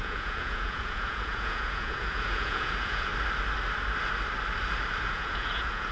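Steady wind noise from the airflow over a paraglider pilot's body-mounted camera microphone in flight: a low rumble with an even rushing hiss.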